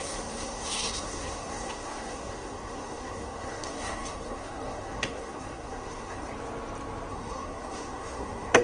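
A spatula stirring a watery brinjal gravy in a non-stick pan, with soft liquid scraping and a steady hum from the induction cooktop. A quick run of knocks near the end, the loudest sounds here.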